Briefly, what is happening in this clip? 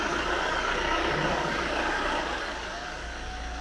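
A motor vehicle passing.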